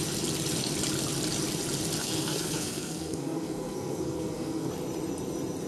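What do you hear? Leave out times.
Tap water running into a stainless steel sink and splashing over a metal probe held in the stream.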